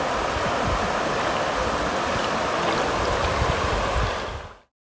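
Steady rush of flowing river water, with an uneven low rumble underneath. It cuts off suddenly near the end.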